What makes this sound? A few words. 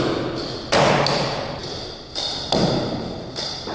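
table tennis ball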